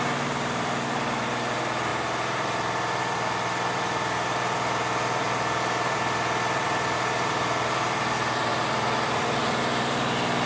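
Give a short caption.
A 12-head flat embroidery machine running steadily on a stitching test. The heads make an even mechanical hum with steady tones.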